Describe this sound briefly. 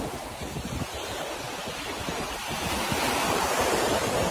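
Small waves washing up on a sandy beach, with wind buffeting the microphone.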